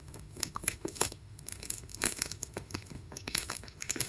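Paper and tape crinkling and crackling in the hands as a paper squishy stuffed with newspaper is taped shut, in quiet, irregular small crackles.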